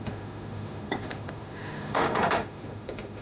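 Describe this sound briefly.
A whisk and a plastic measuring cup clinking and knocking against a glass mixing bowl and a saucepan while hot milk mixture is ladled into egg yolks to temper them.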